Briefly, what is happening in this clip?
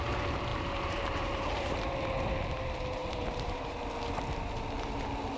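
Wind rushing over the microphone of a mountain bike speeding downhill on wet asphalt, with tyre noise on the wet road. A faint whine under it falls slowly in pitch as the bike slows.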